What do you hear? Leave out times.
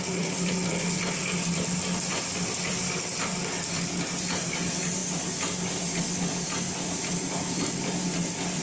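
Automatic napkin-and-cutlery bag-packing machine running: a steady mechanical hum and high hiss with rapid, irregular clicking and clacking from its feed and cutting mechanisms.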